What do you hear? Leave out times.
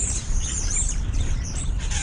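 A flock of sparrows chirping continuously, many short high chirps overlapping.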